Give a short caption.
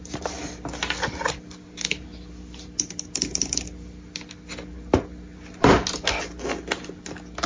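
Handling of an iPad Pro in an Apple Magic Keyboard case: scattered light clicks and taps.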